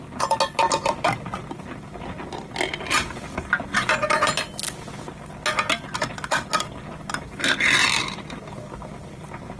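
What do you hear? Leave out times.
A metal fork clicking and scraping against the ring pull and lid of a ring-pull tin can as it is levered up, in a series of sharp clicks.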